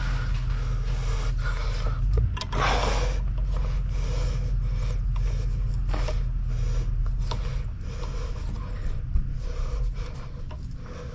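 Scraping, rubbing and light clicks of metal parts being handled while a greased brake pin is worked into its bore, over a steady low hum.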